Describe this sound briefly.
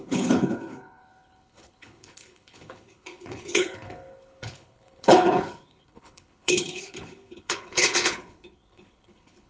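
Clinks and knocks of kitchenware being handled, some ringing briefly.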